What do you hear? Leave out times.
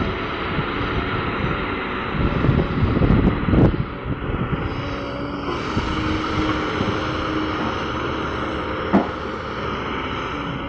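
A Kobelco SK200 excavator's diesel engine running steadily under load while it digs.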